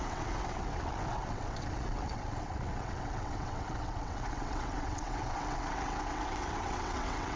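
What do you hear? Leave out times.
Motorcycle engine running steadily while riding, its note drifting slowly up and down, under a heavy, steady rumble of wind on the microphone.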